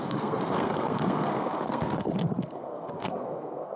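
Water rushing and splashing around a phone in a waterproof case on a water slide, with sharp splashes between about two and three seconds in. After that the sound drops and goes dull.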